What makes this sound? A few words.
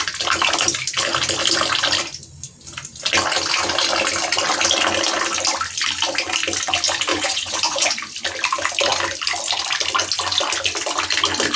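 running water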